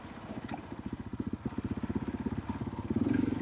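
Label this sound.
motorcycle engine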